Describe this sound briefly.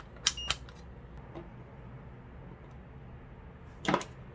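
Several short, sharp clicks and taps of handling as alligator clips and multimeter probes are fitted to the terminals of a DC-DC step-down module.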